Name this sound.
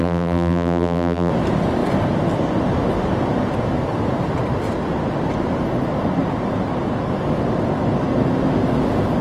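background noise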